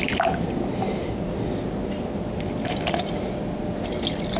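Distilled water poured from a plastic gallon jug through a funnel into a motorcycle's coolant reservoir: a quiet liquid trickle with a few short splashes or knocks, the sharpest about half a second in.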